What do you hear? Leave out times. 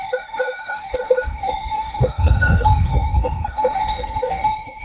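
Livestock bells on a grazing flock of sheep and goats clinking and jangling irregularly and without a break.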